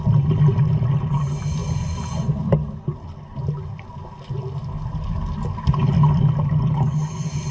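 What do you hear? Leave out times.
Scuba diver breathing through a regulator underwater.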